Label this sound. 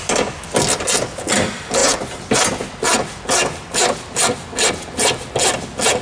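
ratchet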